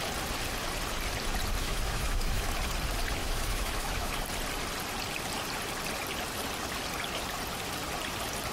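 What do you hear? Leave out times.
Water from a garden pond's rockery stream trickling and splashing steadily over stones.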